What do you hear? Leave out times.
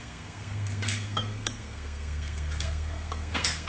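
A toddler's baby spoon clicking and scraping against her baby bowl as she scoops rice, about a dozen small irregular taps.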